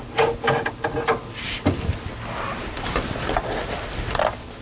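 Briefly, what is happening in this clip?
Scattered metal clicks and knocks of a wrench being fitted to and worked on the generator pulley nut of a Porsche 356 engine.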